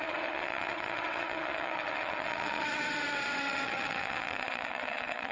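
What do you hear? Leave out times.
Suzuki GSX-R750 inline-four sport bike engine at track speed on board the following bike, under constant wind noise.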